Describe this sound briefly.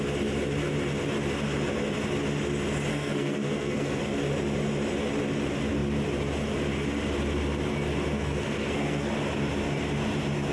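Turboprop engines of a C-130J Hercules running steadily, a constant propeller drone with several even tones over a hiss.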